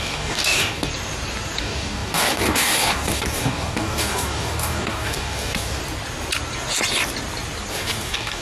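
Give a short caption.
Someone chewing soft, juicy dragon fruit flesh: scattered small wet mouth clicks.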